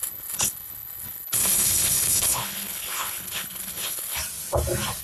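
A brief hiss of ghee sizzling in hot carrot halwa for about a second, followed by faint scrapes of a wooden spatula stirring the halwa in a nonstick kadai, with a single knock near the end.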